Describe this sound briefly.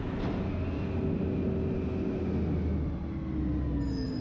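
Peterbilt McNeilus ZR side-loader garbage truck driving between stops: its engine pitch rises as it pulls away, holds steady, and falls as the truck slows.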